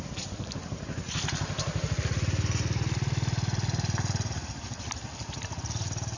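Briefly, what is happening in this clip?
A small motor engine running steadily nearby.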